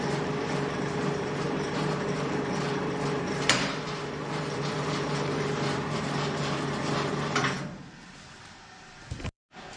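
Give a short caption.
A three-roll section bending machine running under power as it rolls a steel flat bar into a ring.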